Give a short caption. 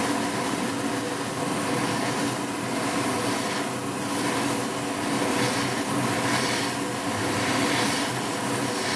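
Airbrush spraying pearl paint in a continuous hiss over a steady background hum.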